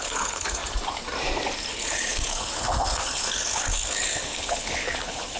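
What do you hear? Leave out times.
Loaded bicycles rolling downhill, with irregular knocks and rattles as the tyres and the loaded bikes jolt over bumps and stones.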